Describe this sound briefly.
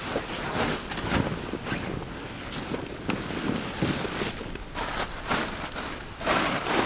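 Rustling and shuffling of a canvas lavvu tent, groundsheet and backpack as a person crawls in and moves gear around, in uneven bursts with a few light knocks.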